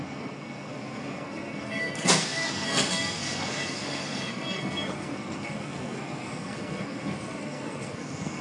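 Sheffield Supertram heard from inside the car as it draws into a stop. It runs with a steady rumble, with two sharp knocks about two and a half seconds in, a thin high squeal lasting a few seconds, and another knock near the end.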